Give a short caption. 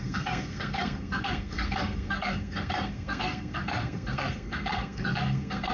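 Casablanca All Seasons ceiling fan running.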